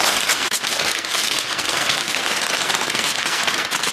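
Thick brown wrapping paper crinkling and rustling as it is pulled open by hand, a dense run of small crackles.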